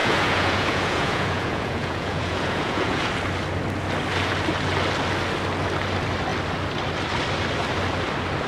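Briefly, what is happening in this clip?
Small waves washing onto a sandy beach on calm water.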